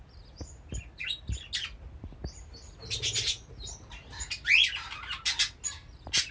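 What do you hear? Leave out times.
Budgies chirping and squeaking in short bursts.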